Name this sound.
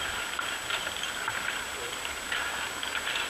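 ambient quiet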